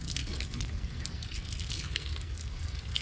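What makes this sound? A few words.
water spout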